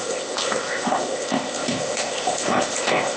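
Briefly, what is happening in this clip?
Metal spoon stirring zucchini batter in a plastic bowl.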